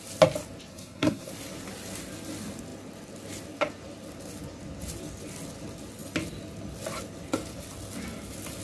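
A spoon stirring roasted cashews and raisins in a glass bowl, with about six sharp, separate clinks of the spoon against the glass spread over several seconds, over a low, steady background.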